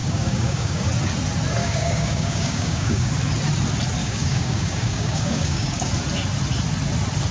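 Steady low outdoor background rumble, even in level throughout, with a faint short high squeak about five and a half seconds in.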